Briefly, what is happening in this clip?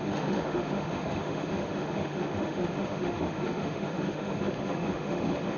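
Samsung washing machine running a drum-cleaning cycle.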